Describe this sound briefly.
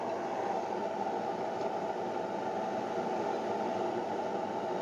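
Hand hammer striking red-hot wrought iron on an anvil: about nine ringing blows at a steady pace.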